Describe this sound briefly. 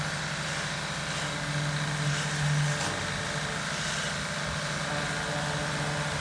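Concrete poker vibrator running in fresh slab concrete: a steady machine hum that comes and goes several times as the vibrator works.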